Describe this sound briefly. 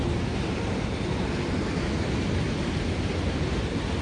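Steady rush of water pouring from outlet pipes and a rock spout into a water-slide splash pool.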